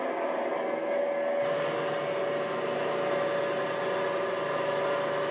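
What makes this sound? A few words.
electric guitar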